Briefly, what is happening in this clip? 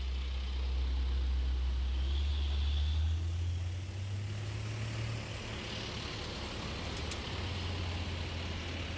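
Large vehicle engine running close by with a steady deep hum.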